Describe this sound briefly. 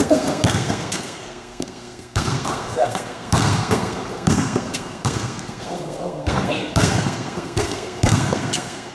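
Basketball bouncing and being shot in a large echoing gym.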